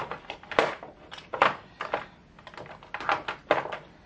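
Lip gloss and lipstick tubes clicking and clattering against each other and the clear plastic drawer organizer as they are picked up and set down by hand: irregular sharp clicks, several a second.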